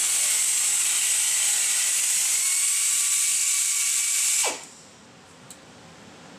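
Pneumatic air ratchet running flat out with a steady high hiss and whine, backing out a brake caliper guide pin. It cuts off near the end with a quick falling spin-down.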